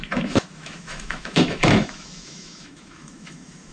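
A few short, sharp clicks and knocks from small objects being handled, the loudest about two seconds in, then quiet room tone.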